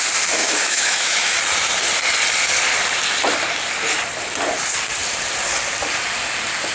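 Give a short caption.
Meat chunks and sliced onions sizzling in a steel frying pan on high heat while being stirred, with a metal slotted spoon clicking and scraping against the pan now and then.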